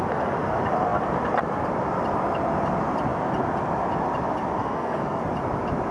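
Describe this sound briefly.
Steady rushing noise of wind buffeting the microphone, mixed with waves breaking on the shore.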